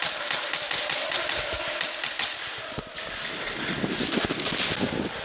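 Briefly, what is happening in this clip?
Airsoft gunfire.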